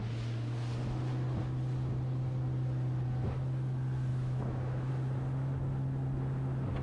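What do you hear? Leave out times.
Boat's outboard motor running under way.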